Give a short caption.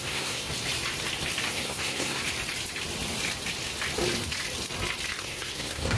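Heavy rain pouring steadily onto paved ground and walls, with low rumbles of thunder.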